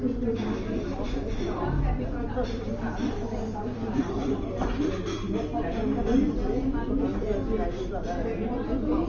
Alt-Urfahr, Linz, Österreich - konditorei jindrak
konditorei jindrak, Hauptort. 35, 4040 linz
Linz, Austria, 18 January 2015, 17:17